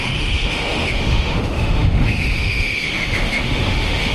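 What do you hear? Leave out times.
Go-kart tyres squealing as the kart slides through corners on a smooth indoor track, in three long stretches with short breaks, over the kart's steady running rumble.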